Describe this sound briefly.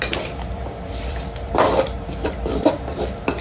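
Wooden spatula stirring chicken feet in a wok, scraping the pan with irregular knocks.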